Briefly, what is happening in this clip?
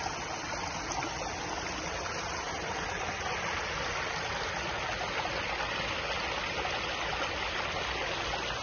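Small cascade of water spilling over rocks into a shallow pool: steady splashing and rushing of running water.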